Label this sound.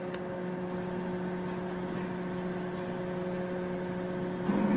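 hum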